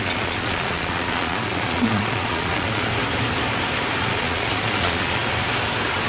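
Oil and beef marinade sizzling steadily in a frying pan while beef steak is being fried.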